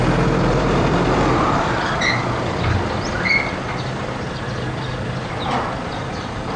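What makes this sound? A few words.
vehicle engine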